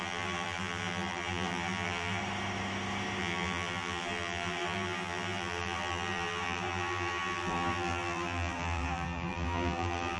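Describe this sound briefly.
Roll-off truck's diesel engine running under load to drive its hydraulic hoist as a container is loaded.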